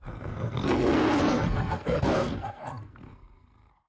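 The MGM logo's lion roar: a long roar, then a shorter second one, fading away toward the end.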